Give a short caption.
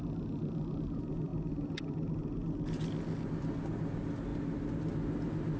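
Steady low rumble of road and engine noise heard inside a moving car's cabin.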